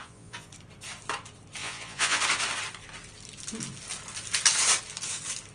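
Christmas wrapping paper being torn and crinkled by hand as a gift is unwrapped, in uneven rustling bursts, the loudest tears about two and four and a half seconds in.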